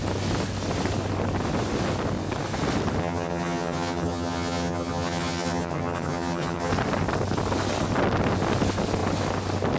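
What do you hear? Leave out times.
A boat under way: its engine runs with a steady low hum beneath heavy wind buffeting on the microphone and water rushing past the hull.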